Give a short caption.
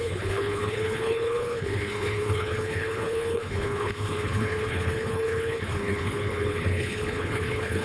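Kawasaki ZX-6RR's inline-four engine heard from on board under riding.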